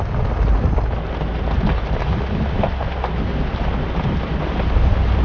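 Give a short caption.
Wind buffeting the camera's microphone in a steady low rumble, with a few faint clicks scattered through it.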